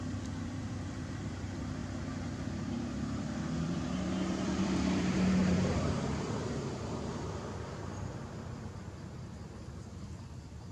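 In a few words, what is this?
motor vehicle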